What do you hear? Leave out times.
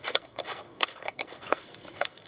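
Aluminium moka pot's upper chamber being screwed onto its base by hand.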